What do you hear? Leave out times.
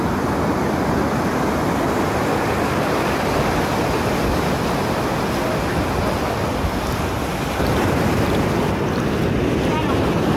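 Ocean surf washing up on a sandy beach.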